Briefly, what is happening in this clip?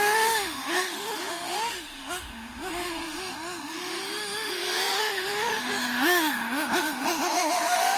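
Mugen Seiki MBX8 and XRAY XB808 1/8-scale nitro buggies racing, their small two-stroke glow engines revving up and down all the time as they accelerate and brake. Two or more engines overlap, their pitches rising and falling independently.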